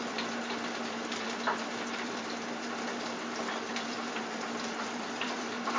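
Battered mushrooms frying in a deep fryer of hot oil: a steady crackling hiss with scattered small pops, over a steady low hum.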